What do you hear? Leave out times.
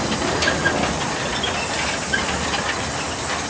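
Narrow-gauge slate wagons rolling slowly past with a steady clatter and clicks over the rail joints. The small 0-4-0 saddle-tank steam locomotive No. 4 Palmerston follows them, hissing steam.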